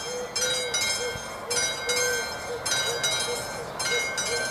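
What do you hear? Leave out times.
A level-crossing warning bell (the classic mechanical bell of AŽD 71 crossing signals) ringing in a steady run of repeated strikes.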